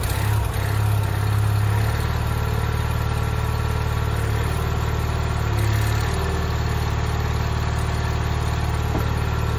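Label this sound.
tractor engine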